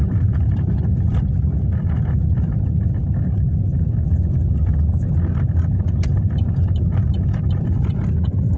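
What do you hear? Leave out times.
Steady low rumble of a car driving, with engine and road noise heard from inside the cabin.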